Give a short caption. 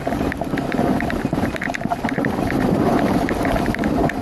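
Skis scraping and carving over packed snow on a downhill run.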